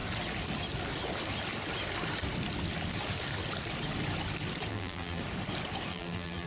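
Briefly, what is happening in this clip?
A boat under way.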